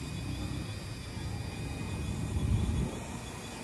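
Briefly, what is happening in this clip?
Several toy RC helicopters' small electric motors and rotors whirring together at once, a steady buzzing whine.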